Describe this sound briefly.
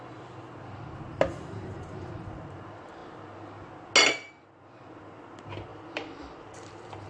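Kitchen utensils and dishes clinking and knocking: about six sharp, separate clinks.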